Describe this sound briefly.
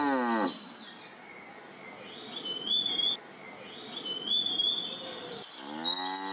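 A cow mooing.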